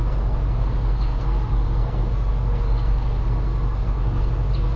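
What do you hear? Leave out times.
Kubota tractor engine running steadily, heard from inside the cab.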